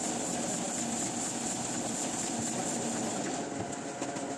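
Printing-press machinery running with a steady mechanical hum and hiss; near the end the hiss eases and a few light clicks come in.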